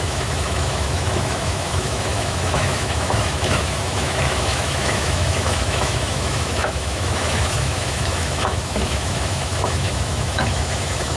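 Food sizzling in a pan, with scattered light clicks of a cooking utensil over a steady low hum.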